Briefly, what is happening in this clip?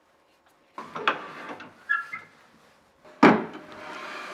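Knocks and rubbing of wood being handled.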